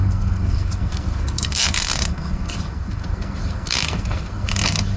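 Three short rasping scrapes as plastic intake parts are worked by hand in a car's engine bay, the first about half a second long and the other two shorter, near the end. A steady low hum runs underneath.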